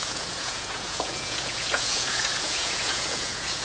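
Steady hiss with a couple of faint clicks, the background noise of an old television recording's soundtrack between lines of dialogue.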